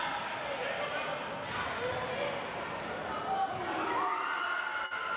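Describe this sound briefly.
Live gym sound of a basketball game: the ball bouncing on the hardwood court under players' and spectators' voices, echoing in a large gym.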